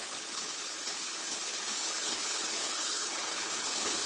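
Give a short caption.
Electric hand mixer running steadily, its beaters whirring through cake batter as flour is added a little at a time.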